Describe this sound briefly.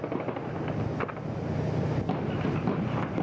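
Shelling with heavy gunfire: a dense, continuous crackle of shots and shell impacts.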